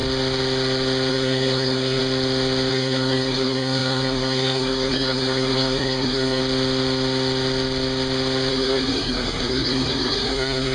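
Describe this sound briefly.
Engine of a Hangar 9 Cub radio-controlled model plane, heard from a camera mounted on the plane, running at a steady high pitch in flight.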